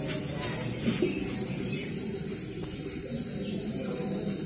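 Steady high-pitched background hiss, with faint scratching of a felt-tip marker writing on a whiteboard.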